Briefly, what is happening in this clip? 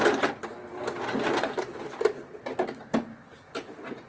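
Electric sewing machine stitching.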